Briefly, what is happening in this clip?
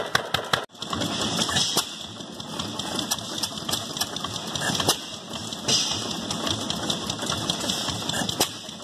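Antique gas engines running in turn.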